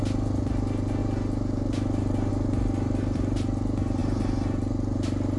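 Honda Dominator NX650's single-cylinder four-stroke engine running steadily at an even throttle, with a few sharp ticks over it.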